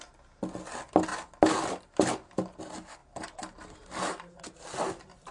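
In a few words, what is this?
concrete float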